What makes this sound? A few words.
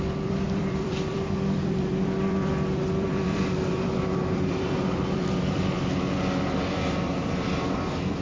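boat engine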